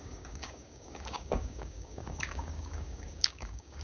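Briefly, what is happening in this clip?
Close-miked chewing of rice and spicy mutton curry eaten by hand, with many sharp, wet mouth clicks and smacks at an irregular pace.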